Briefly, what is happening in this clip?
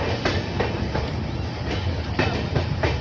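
LHB passenger coach rolling along the track: a steady low rumble with irregular sharp clacks and knocks from the wheels running over the rails.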